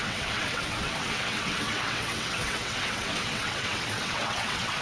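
Steady splash and patter of water in a swimming pool, like rain falling on water, from water spilling over the lip of a raised spa into the pool.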